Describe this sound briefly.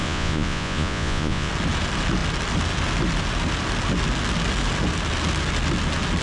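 Heavy rain pelting a moving car's roof and windshield, heard from inside the cabin over steady road and tyre noise.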